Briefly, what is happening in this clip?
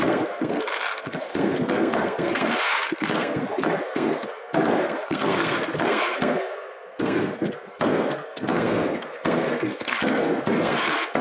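Many fireworks going off at once: a continuous barrage of sharp bangs and crackles from aerial shells bursting, with hardly a pause.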